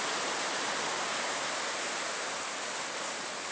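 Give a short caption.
Ocean surf washing in over a rocky shoreline: a continuous hiss of breaking waves and foam.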